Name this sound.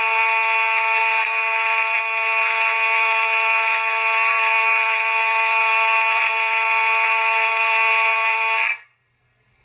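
fire alarm horn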